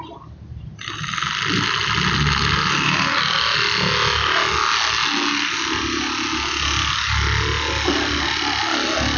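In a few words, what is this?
massage gun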